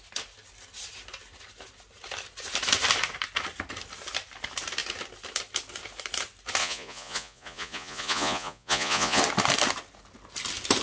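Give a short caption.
Paper rustling and crinkling in irregular bursts as a cardboard box is packed by hand: a paper sheet laid over the contents and pink shredded crinkle-paper filler pushed in on top.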